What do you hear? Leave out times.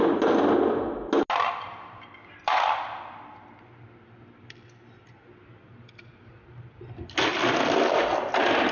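Balls rolling and clattering down wooden marble-run tracks in dense rattling runs.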